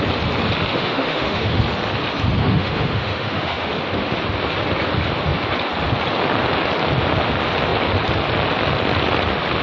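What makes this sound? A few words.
rain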